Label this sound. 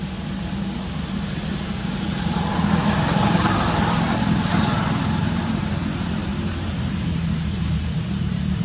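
vehicle engine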